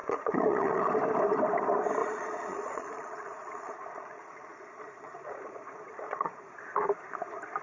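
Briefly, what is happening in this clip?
Scuba diver breathing through a regulator underwater: a thin hiss on each inhale.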